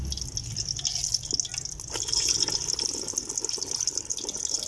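Besan-coated naan deep-frying in hot oil: steady sizzling and crackling of the oil, with a few light clicks.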